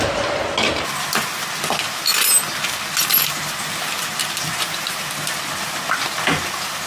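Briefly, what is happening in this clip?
Irregular clinks of metal tools and knocks of hard plastic as a washing machine's base panel and parts are handled and refitted.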